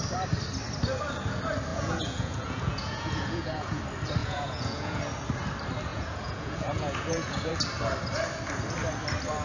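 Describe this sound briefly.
A basketball bouncing on a hardwood gym floor during play, amid scattered shouts and chatter from players and spectators.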